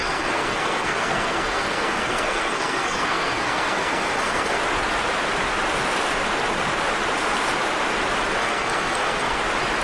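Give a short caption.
A river rushing steadily over stones and slate bedrock, an even rush of water.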